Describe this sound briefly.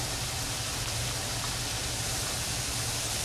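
Steaks sizzling steadily on a hot stovetop grill pan, a constant hiss, with the range hood fan humming underneath.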